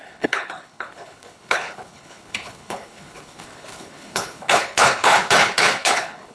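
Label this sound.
mallet and chisel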